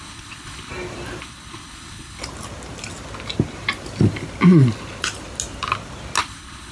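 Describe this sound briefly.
Someone eating snow crab legs.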